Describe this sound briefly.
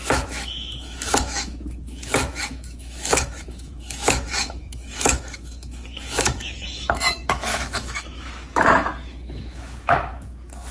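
Chef's knife slicing carrots on a bamboo cutting board.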